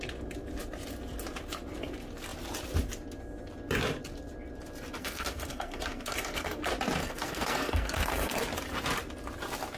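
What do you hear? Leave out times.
Plastic packaging around a pack of spring roll wrappers crinkling and tearing as it is opened and pulled off.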